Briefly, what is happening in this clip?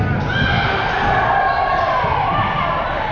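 Volleyball rally in a gymnasium: a few sharp hits of the ball and sneakers squeaking on the hardwood floor, under the steady chatter and calls of players and spectators.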